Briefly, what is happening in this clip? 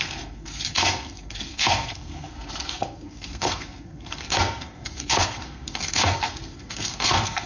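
A chef's knife chopping cabbage on a plastic cutting board.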